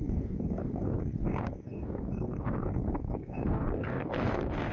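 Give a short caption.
Wind buffeting the microphone of a rider on an electric unicycle. Between the gusts the unicycle's motor gives a steady whine, with short high beeps in small groups.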